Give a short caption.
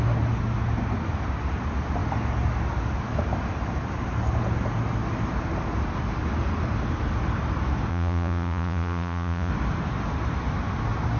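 A car engine idling with a steady low hum.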